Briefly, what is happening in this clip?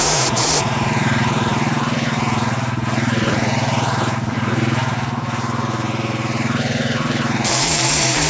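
Sandblaster nozzle blasting abrasive onto a steel truck door with a loud hiss.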